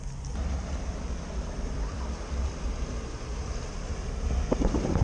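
Jet ski engine running steadily out on the lake as it crosses, a low hum under light wind on the microphone. About five seconds in come several close knocks and rustles.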